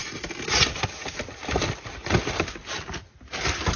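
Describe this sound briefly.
Handling noise from unpacking a new cabin air filter: a paper parts bag rustling and crinkling, with irregular scrapes, clicks and knocks as the filter is pulled out and handled.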